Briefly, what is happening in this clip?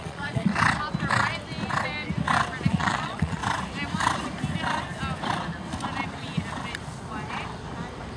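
Hoofbeats of a horse cantering on an arena's dirt footing, a quick run of short thuds.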